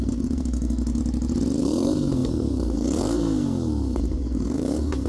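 Aprilia RS 457 parallel-twin engine running through an aftermarket carbon slip-on muffler with a mesh end cap, idling and revved in three throttle blips, the first about two seconds in.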